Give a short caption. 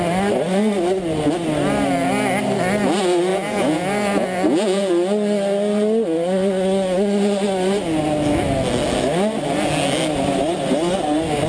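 1992 Honda CR125's two-stroke single-cylinder engine racing, revving up and falling off again and again as the rider works the throttle and shifts gears.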